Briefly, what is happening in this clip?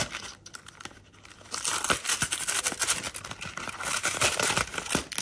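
Cardboard box and foil wrapper of a white chocolate bar being torn open and crinkled in irregular bursts, with small clicks.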